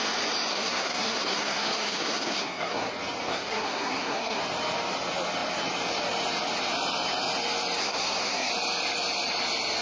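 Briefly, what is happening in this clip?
Steady machine noise from construction machinery running.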